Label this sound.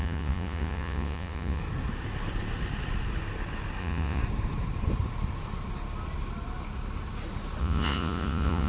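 truck engine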